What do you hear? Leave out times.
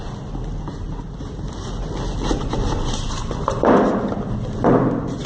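Rustling and scraping of a cardboard box and its foam packaging insert being handled.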